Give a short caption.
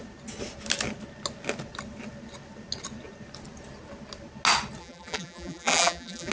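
Close-miked biting and chewing of a lump of "Snezhok" edible chalk: dry, sharp crunches at an irregular pace, coming in clusters with fainter crumbly chewing in between.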